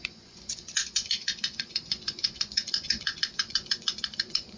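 A quick, even run of light clicks, about eight a second, starting about half a second in and stopping just under four seconds later.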